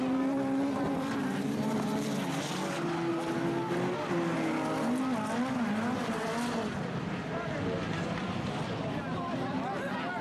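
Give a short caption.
Several touring cars racing on a dirt autocross track, their engines revving up and down in pitch as they accelerate and lift through the corners.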